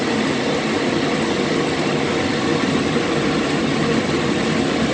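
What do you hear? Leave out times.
Steady, even drone of stovetop cooking: cabbage and chicken wings cooking under a glass lid, the noise slowly growing slightly louder.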